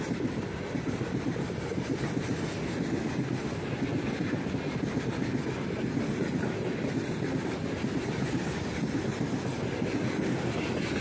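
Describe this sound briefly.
Open-top gondola wagons of a heavy freight train rolling past close by: steel wheels on the rails making a loud, steady, deep rumble that does not let up.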